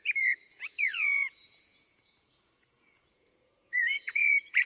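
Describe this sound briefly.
Common blackbird singing.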